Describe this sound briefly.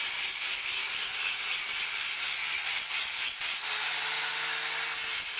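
Angle grinder grinding steel, a steady high whine with hiss, smoothing the surface.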